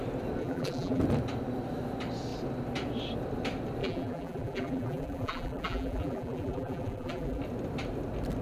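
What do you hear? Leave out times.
Steady road and engine noise inside a car's cabin at freeway speed, with frequent small clicks and rattles and a few louder thumps.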